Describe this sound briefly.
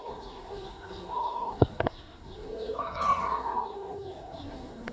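Cats crying outdoors: two long, wavering yowls.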